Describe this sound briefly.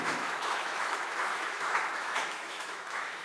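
A congregation applauding.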